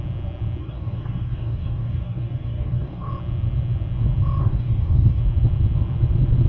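Steady low rumble picked up by an outdoor webcam microphone, growing somewhat louder in the last couple of seconds, with two short faint tones about three and four seconds in.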